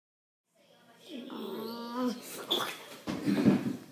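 Animal-like vocal sounds, a creature voice for the 'dark creature' card. After about a second of silence comes a drawn-out call that bends in pitch, then harsh, breathy bursts, loudest near the end.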